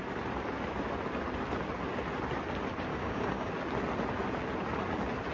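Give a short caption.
Wood fire burning in a wood stove: a steady crackle and hiss.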